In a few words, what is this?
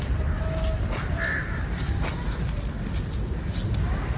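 bird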